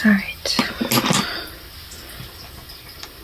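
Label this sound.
handling noise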